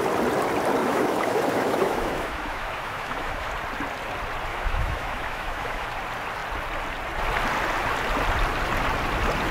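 Steady rush of running water from a mountain stream. Its tone and loudness shift abruptly about two and seven seconds in.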